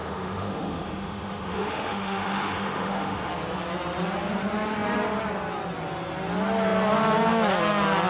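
Quadcopter drone's propellers buzzing in flight, their pitch wavering up and down as the motors change speed; the buzz grows louder from about six and a half seconds in.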